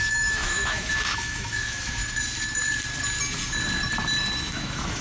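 A flock of goats and sheep grazing in dry grass: scattered light clicks and rustles over a steady high tone that breaks off now and then.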